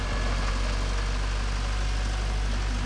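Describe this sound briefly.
Backhoe loader's diesel engine running close by, a steady low drone.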